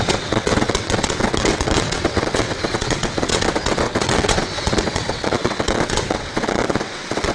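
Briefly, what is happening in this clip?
Fireworks fired from ground-level launch racks a few metres away: a dense, continuous barrage of launch bangs and crackling.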